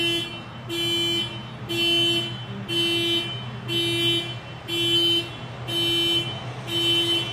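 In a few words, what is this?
car alarm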